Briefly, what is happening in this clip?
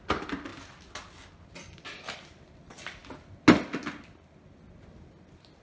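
Irregular sharp thumps and knocks of a lawn tractor wheel and tyre being handled and set down on a concrete floor.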